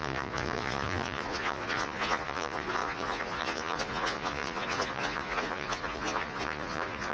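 A crowd of spectators applauding, with many hands clapping in a steady, dense stream.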